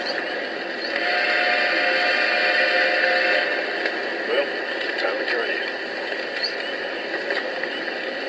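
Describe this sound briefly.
Lionel maintenance-of-way kitchen sound car playing its idle sequence through its small onboard speaker: a recorded work-crew scene with men's voices talking over a steady background of work-site noise.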